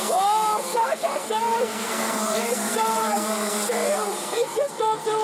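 Several Rotax 125 single-cylinder two-stroke kart engines racing together, their pitch climbing again and again as the karts accelerate out of corners, overlapping one another.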